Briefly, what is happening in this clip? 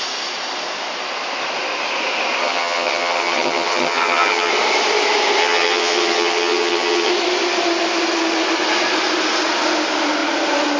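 Tobu 20000 series chopper-controlled electric train braking into a station over rolling wheel and rail noise. A whine from its traction equipment falls steadily in pitch as it slows.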